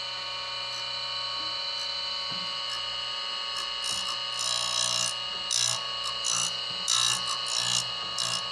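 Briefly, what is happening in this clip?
Tool and cutter grinder switched on, its motor spinning up to a steady hum and whine.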